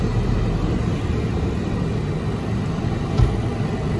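Steady low rumble of a car's engine and tyres heard from inside the cabin while driving, with a single short thump about three and a half seconds in.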